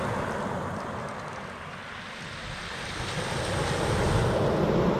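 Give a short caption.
Black Sea waves breaking on a pebble beach.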